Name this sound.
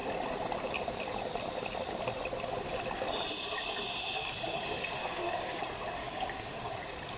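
scuba bubbles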